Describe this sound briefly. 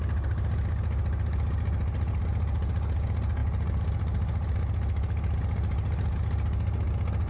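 Inboard engine of a wooden motorboat running steadily under way, a constant low drone.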